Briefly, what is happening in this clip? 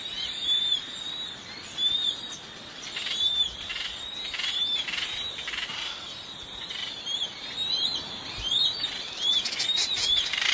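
A breeding colony of lesser noddies calling: a dense chorus of many short, arched calls overlapping without a break.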